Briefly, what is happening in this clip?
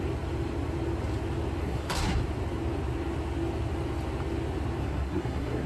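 Kanto Railway Joso Line diesel railcar's engine running steadily with a low rumble.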